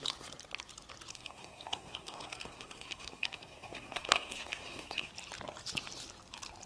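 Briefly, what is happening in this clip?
A dog eating stir-fried meat, close to the microphone.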